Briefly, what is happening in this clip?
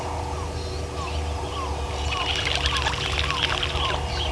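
Mixed chorus of wild birds and frogs.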